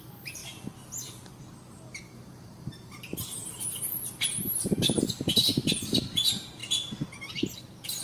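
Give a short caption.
High chirps and short calls, most likely birds.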